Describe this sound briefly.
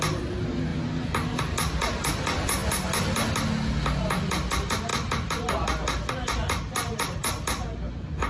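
Small hammer rapidly tapping a steel punch held on a piece of 24-karat gold, with an upturned hammer head serving as the anvil.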